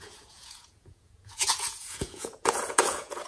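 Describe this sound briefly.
Small plastic glitter tubes and pots being handled and opened, with lids clicking and glitter and sequins tipped out into a glass dish in short rustling pours.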